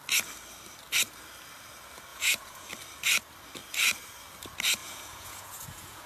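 Grafting knife shaving a walnut scion: six short scraping strokes, less than a second apart.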